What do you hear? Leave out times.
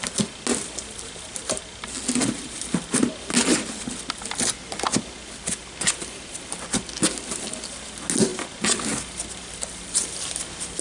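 Thick, taffy-like slime being kneaded, pressed and pulled by hand on a plastic bucket lid: irregular sticky pops and clicks.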